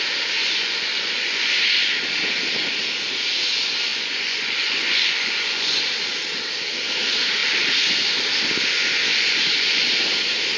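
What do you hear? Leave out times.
Boeing RC-135W Rivet Joint's four CFM F108 turbofans running at taxi power as the jet rolls past.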